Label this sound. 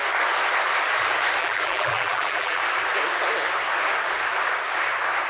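applause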